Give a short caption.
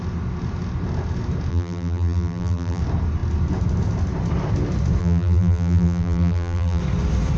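Passenger train running at speed, heard from inside the carriage: a steady low rumble.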